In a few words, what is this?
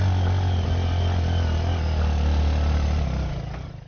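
engine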